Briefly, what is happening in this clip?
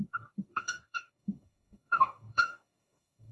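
Marker squeaking on a whiteboard as units are written out.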